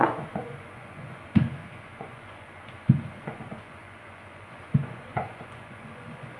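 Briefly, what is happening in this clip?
Wooden rolling pin knocking and rolling on a round board as small discs of dough are rolled out thin.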